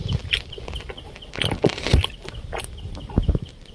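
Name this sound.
chirping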